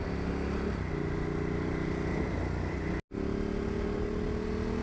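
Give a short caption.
Ducati Hypermotard 950's L-twin engine pulling away.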